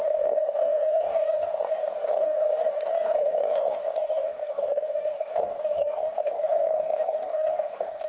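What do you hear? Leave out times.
Muffled underwater noise picked up by a camera in a waterproof housing while snorkeling: a steady, rushing hum of moving water.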